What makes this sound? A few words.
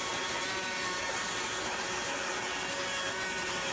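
chainsaw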